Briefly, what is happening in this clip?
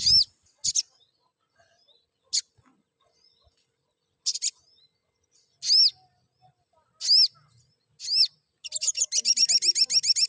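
Male olive-backed sunbird calling.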